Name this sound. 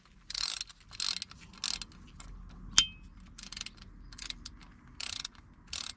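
ratchet wrench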